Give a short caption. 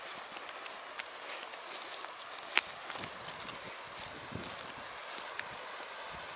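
Open-air ambience on a breezy sea clifftop: a steady faint hiss.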